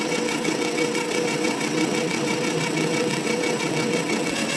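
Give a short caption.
Weisan WM210F400 benchtop metal lathe running, its motor and gear train giving a steady hum with a fast, even pulsing, while the tool turns an aluminium blank.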